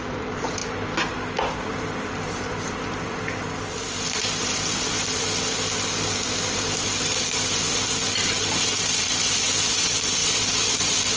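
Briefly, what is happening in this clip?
Chopped onion, garlic, ginger, lemongrass and chilli in oil in a nonstick frying pan being stirred with a spatula: first scattered clicks and taps of pieces and spatula against the pan over a steady low hum.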